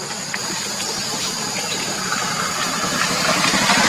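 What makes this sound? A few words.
vehicle engine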